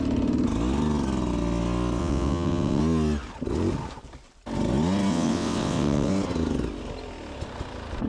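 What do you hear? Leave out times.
Two-stroke dirt bike engine revving up and down over and over, its pitch rising and falling with the throttle.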